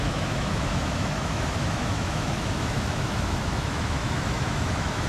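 Steady rush of a brown, rain-swollen river pouring over rock rapids, a constant full roar of water without breaks.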